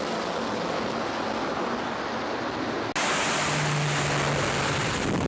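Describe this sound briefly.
Carrier flight-deck aircraft noise with wind buffeting the microphone, cut between several shots.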